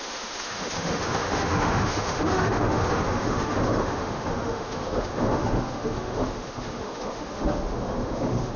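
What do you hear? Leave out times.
Steady rain falling.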